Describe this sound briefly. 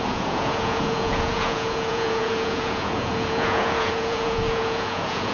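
High-velocity dog grooming dryer blowing air through its hose nozzle into a thick coat. It makes a steady rushing noise with a constant hum.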